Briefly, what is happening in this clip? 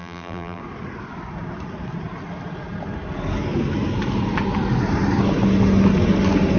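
A heavy truck's diesel engine running steadily.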